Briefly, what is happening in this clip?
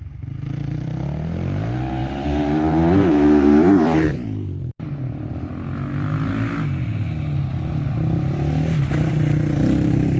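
Off-road rally raid motorcycles passing one after another on dirt tracks, engines revving up and down through the gears.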